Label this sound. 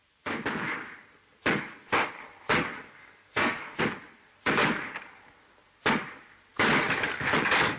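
fistfight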